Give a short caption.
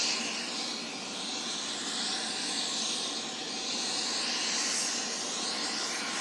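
Aircraft engines running steadily on an airport apron: a dense, even hiss and rush.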